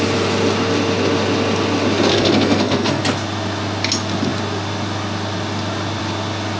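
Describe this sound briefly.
Metal lathe running with a steady motor hum while a tool cuts a spinning metal part, the cutting noise coming and going in spells.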